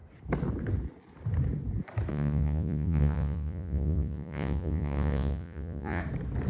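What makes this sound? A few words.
skateboard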